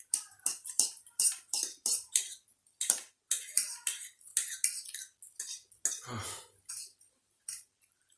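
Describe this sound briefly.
Two people eating chow mein noodles with forks: a steady run of short, wet slurps and chewing smacks mixed with forks scraping and tapping on plates.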